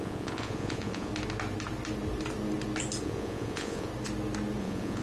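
Irregular light clicks and taps over a steady low hum.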